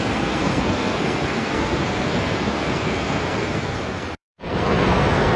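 Steady wind rushing over the microphone, a hiss with a rumbling low end. It drops out completely for a split second about three-quarters of the way through, then resumes slightly louder.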